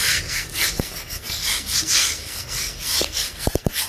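Whiteboard duster wiping marker writing off a whiteboard in repeated back-and-forth strokes, with a few sharp knocks near the end.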